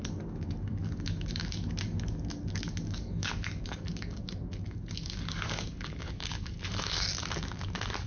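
Foil wrapper of a Pokémon booster pack crinkling in the hands and being torn open, with many sharp crackles. The loudest rip comes about seven seconds in.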